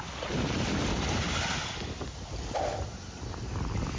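Wind buffeting the microphone in a low, rising and falling rumble, with one sharp knock almost three seconds in.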